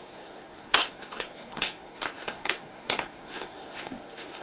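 Yu-Gi-Oh trading cards being slapped and tapped down onto the playmats: a quick, irregular series of about a dozen sharp clicks and snaps, the first the loudest.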